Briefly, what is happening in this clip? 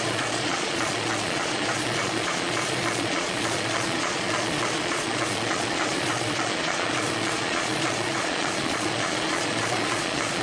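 Industrial paper-processing machine running steadily.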